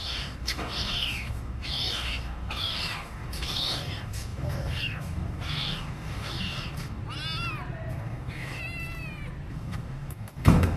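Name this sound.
kitten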